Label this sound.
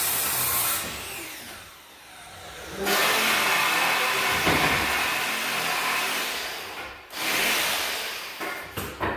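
power tool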